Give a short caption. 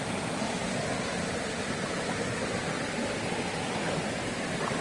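Steady rush of a shallow woodland stream running over shale and a small rocky cascade.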